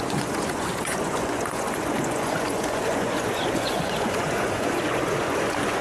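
Steady flowing water, with a few light clicks about one and one and a half seconds in.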